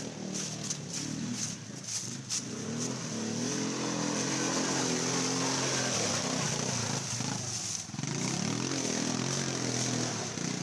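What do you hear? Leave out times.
ATV engine revving hard as the four-wheeler churns through deep mud, its rear tyre spinning and throwing mud.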